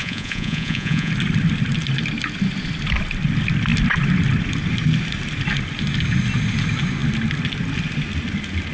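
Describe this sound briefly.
Scuba breathing heard underwater.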